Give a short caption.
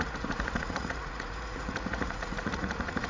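Rapid runs of small clicks from a computer mouse scroll wheel being turned, over a low steady hum.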